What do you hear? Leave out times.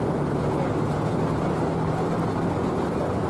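Heavy rain hissing steadily on the road.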